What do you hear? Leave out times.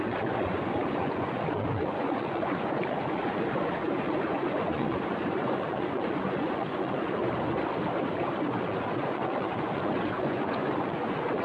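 A steady rushing noise, like running water, unbroken and even in level.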